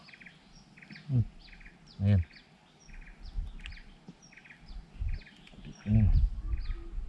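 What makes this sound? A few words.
animal call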